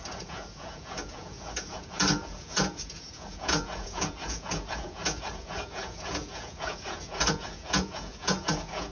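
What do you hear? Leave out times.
Small English wheel rolling dents out of a painted sheet-metal panel that is pushed back and forth between the wheels.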